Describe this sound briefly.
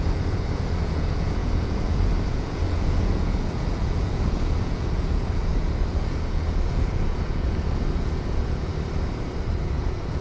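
Motorcycle riding steadily on an open road, heard from the bike: a constant low rumble of engine and wind on the microphone.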